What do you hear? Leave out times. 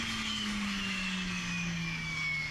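Gas turbine auxiliary power unit (APU) running with a steady high whine.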